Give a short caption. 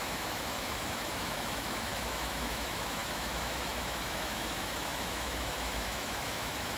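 Shallow stream rushing over a rocky riffle and around stepping stones: a steady hiss of rippling water.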